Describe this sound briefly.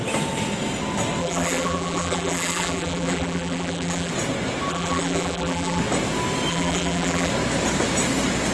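Passenger train cars rolling past on the rails, a steady rumble of wheels and running gear, with short high-pitched wheel squeals breaking in again and again.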